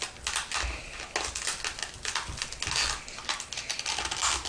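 Plastic packaging of a Goo Jit Zu mini toy crinkling and crackling as it is handled and peeled off, with one louder crackle near the end.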